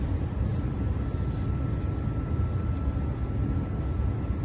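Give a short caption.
Steady low rumble of city background noise.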